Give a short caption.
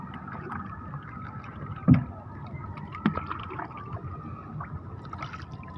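Water slopping and splashing at the side of a small boat as a longline is hauled in by hand, with scattered knocks and clicks of handling. A faint steady high hum runs underneath.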